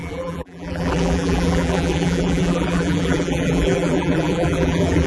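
Backhoe loader's reversing beeper giving a last short beep over its running engine. The sound breaks off under half a second in, then a backhoe's diesel engine runs loud and steady close by.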